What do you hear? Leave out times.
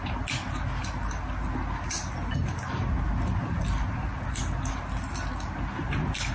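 Close-up eating with a metal fork: chewing.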